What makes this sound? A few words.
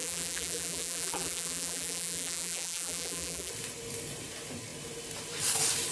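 sizzling food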